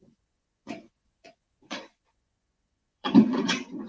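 A few faint, short knocks about a second apart, like footsteps coming back into a small room. Near the end comes a louder, wordless vocal sound from a woman.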